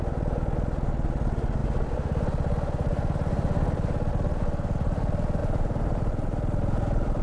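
Motorcycle engine running steadily as the bike is ridden along the road, heard from the rider's seat: a loud, even, low pulsing drone throughout.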